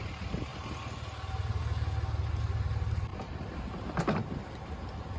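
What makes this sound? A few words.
vehicle engine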